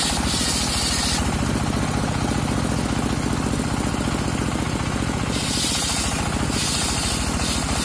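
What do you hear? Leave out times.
Homemade circular sawmill's large blade cutting trembesi (rain tree) logs into boards, its driving motor running steadily.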